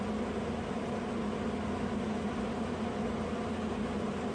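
Steady mechanical hum with a low drone under an even hiss, unchanging throughout.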